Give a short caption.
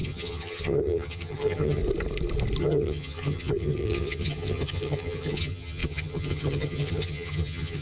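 Muffled underwater water noise, recorded with the camera below the surface: sloshing and gurgling that swells and ebbs as a snorkeler swims and kicks, over a steady low hum.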